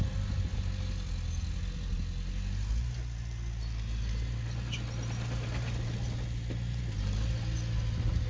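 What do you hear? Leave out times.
Heavy diesel earthmoving machinery running steadily with a low engine drone. Short high squeaks and clicks of metal come and go over it.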